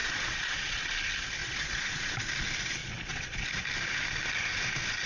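Skis hissing and scraping over packed snow on a downhill run, with a low rumble of wind on the microphone.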